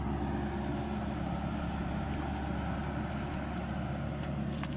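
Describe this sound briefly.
Bobcat E26 mini excavator's diesel engine running steadily under load.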